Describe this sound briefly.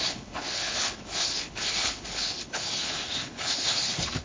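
Bristle paintbrush brushing a wet vinegar-and-steel-wool stain onto rough scrap wood.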